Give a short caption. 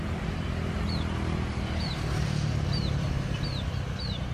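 Low, steady rumble of a jet airliner's engines on the runway.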